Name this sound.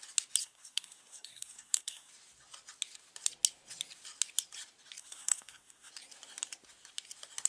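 knitting needles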